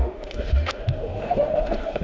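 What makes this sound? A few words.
water splashing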